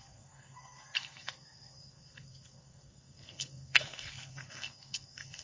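Steady high buzzing of insects with a few short rustles and scuffs, the loudest about three and a half seconds in.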